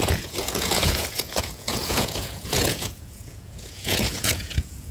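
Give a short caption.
Dry fallen leaves crackling and rustling in irregular bursts as someone walks and searches through the leaf litter.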